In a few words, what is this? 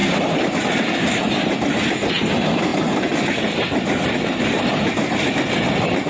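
passenger train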